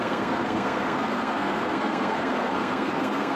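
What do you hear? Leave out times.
Steady rushing background noise at an even level throughout, with a few faint ticks.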